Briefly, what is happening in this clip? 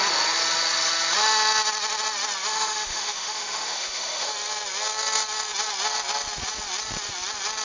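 Walk-behind concrete saw running, its small engine driving the belt-driven blade as it cuts into a concrete slab: a steady buzzing whine whose pitch wavers as the blade loads.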